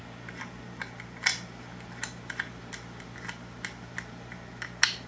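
Scattered light clicks and taps of a precision screwdriver working on the metal housing of an Xduoo XD-05 portable DAC/amp. The two sharpest clicks come about one and a half seconds in and near the end, over a steady low hum.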